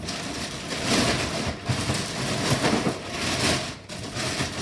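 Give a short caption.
Clear plastic packaging crinkling and rustling as hands pull at and handle it, in irregular swells.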